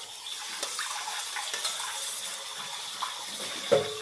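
Spiced pani water sloshing and gurgling as it is swirled in a stainless-steel bowl. About four seconds in comes a single sharp metallic clink with a brief ring.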